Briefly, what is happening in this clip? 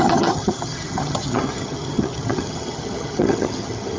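A wooden hive frame knocked sharply against a plastic bucket to shake honey bees off it.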